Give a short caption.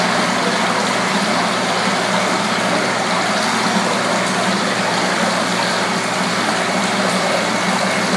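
Water from the koi pond's waterfall and jet return running steadily into the pond.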